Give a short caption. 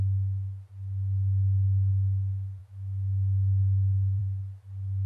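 Binaural-beat sleep tone.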